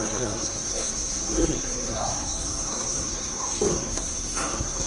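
Insects, likely crickets, chirring in one steady, unbroken high-pitched drone, with faint voices in the distance.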